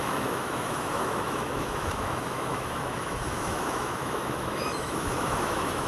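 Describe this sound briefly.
Steady rush of surf and wind, with wind on the microphone, and a few faint high chirps now and then.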